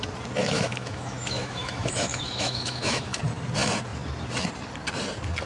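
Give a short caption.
Wild boar snuffling and eating food scraps off the ground: faint, irregular short sniffs and crunches.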